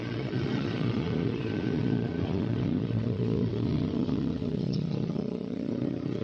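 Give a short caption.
Street traffic passing: a car and motorcycle engines.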